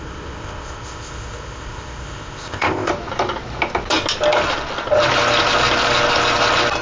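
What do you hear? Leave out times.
Clinks and knocks of utensils on steel bowls.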